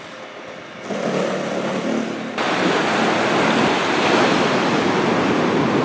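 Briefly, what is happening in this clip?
Ocean surf breaking and washing up on a sandy beach.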